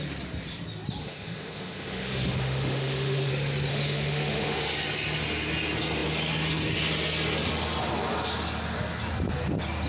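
A distant engine hums steadily. A few short low bumps come near the end.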